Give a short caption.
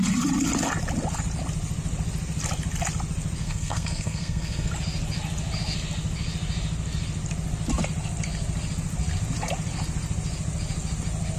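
Clay pots being lowered into shallow pond water.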